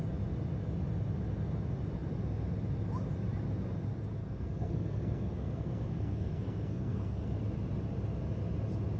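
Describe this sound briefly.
Cabin noise of an Embraer E175 at takeoff and climb power.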